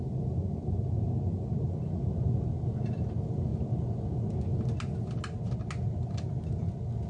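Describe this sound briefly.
Steady low rumble of a running Weber SmokeFire pellet grill.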